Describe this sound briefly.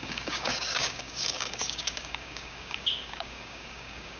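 Handling noise: crinkly rustling and scattered sharp clicks in two short flurries.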